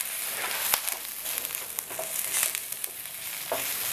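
Diced onion and salam leaves sizzling in hot coconut oil in a non-stick frying pan, stirred with a silicone spatula. A sharp click about a second in.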